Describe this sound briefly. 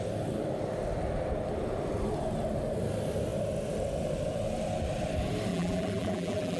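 A small single-engine propeller plane's engine running steadily, a loud low drone with a faint steady hum underneath.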